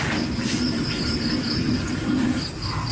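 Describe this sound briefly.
Insects chirping steadily at a high pitch.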